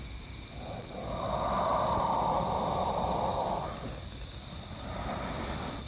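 A man's long, rasping breath, like a heavy hiss through the throat, starting about half a second in and lasting some three seconds, then a shorter, fainter one near the end.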